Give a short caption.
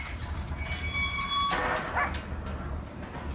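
A working sheepdog barking at sheep in the yards: scattered calls first.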